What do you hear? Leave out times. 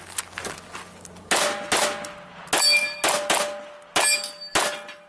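Glock 34 9mm pistol fired in rapid strings.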